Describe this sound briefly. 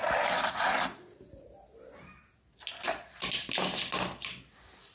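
Handling noises of small electrical fittings and wires.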